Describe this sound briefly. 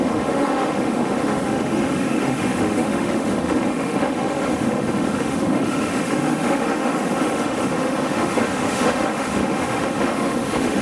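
A steady drone like a running motor, mixed with rushing wind noise on the microphone as it moves at speed over snow.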